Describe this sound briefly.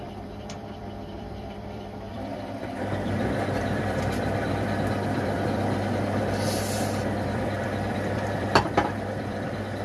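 Metal lathe running with a steady motor hum.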